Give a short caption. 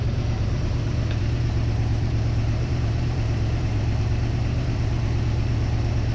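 1958 Dodge Coronet Lancer's V8 running steadily but not firing on all cylinders; the owner has found two outer cylinders, numbers 2 and 8, not firing.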